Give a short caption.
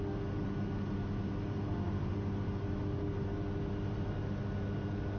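Steady drone of a ski plane's propeller engine.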